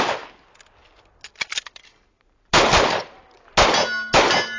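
Pistol shots fired on the draw: one shot, then after a pause a quick string of shots. The last shots hit a steel target, which rings on with a steady metallic tone.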